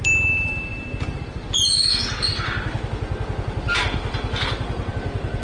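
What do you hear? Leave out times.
Motor scooter's small engine idling with an even low putter while stopped.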